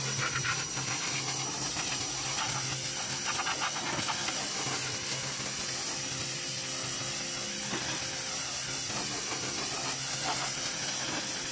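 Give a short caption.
Greenworks electric pressure washer running, its high-pressure spray hissing steadily against a pickup truck's tailgate and bed.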